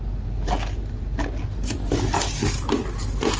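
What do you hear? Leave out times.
A new handbag in its plastic wrapping being handled: scattered rustles and light clicks.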